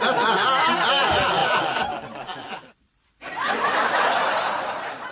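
Laughter with high, warbling pitch, cutting off about two and a half seconds in. After a short silence a rougher, noisier stretch follows.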